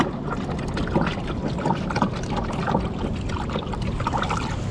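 Water splashing and trickling against the hull of a small fishing kayak as it moves, in irregular little splashes over a steady low rumble.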